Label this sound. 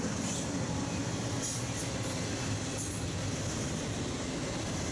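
freight train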